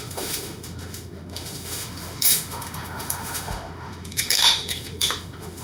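Low room tone with a few short, sharp taps and clicks, about two and a half seconds in and twice near the end, from tableware and food being handled at a meal.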